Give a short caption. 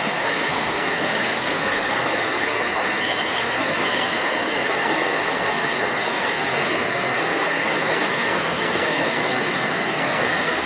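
Countertop blender running steadily as it crushes Oreo cookies: an even rushing noise with a high, steady motor whine.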